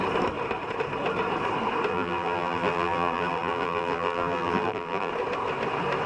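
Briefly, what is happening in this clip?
Steady rolling and rattling of a gauge 1 live-steam model train's metal wheels on the track, heard close up from a wagon in the moving train, with a few steady ringing tones running through it.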